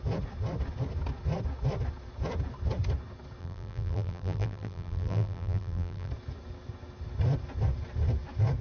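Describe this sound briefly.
Powered drain snake running, its spinning cable feeding into a kitchen sink drain line, with an uneven low motor pulse and irregular knocks and rattles of the cable. The cable is being run out to its full 50 feet to push a clog in the branch line toward the street.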